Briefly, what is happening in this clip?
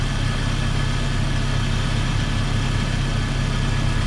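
Car engine idling steadily, heard from beside the open engine bay.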